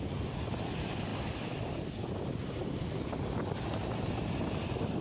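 Small waves breaking and washing up a sandy beach in foamy surf, with strong wind buffeting the microphone as a steady low rumble.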